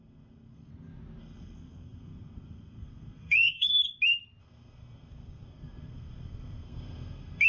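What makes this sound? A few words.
thrush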